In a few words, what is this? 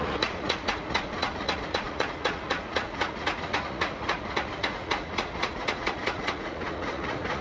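hammer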